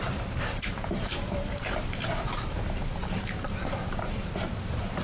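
A person chewing and eating rice by hand, with many short, irregular mouth clicks and smacks.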